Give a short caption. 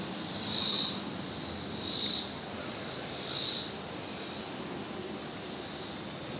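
Insects calling: a steady high-pitched drone.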